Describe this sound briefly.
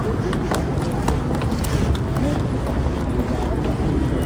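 Street ambience while walking: irregular footsteps on pavement over a steady low rumble, with faint voices in the distance.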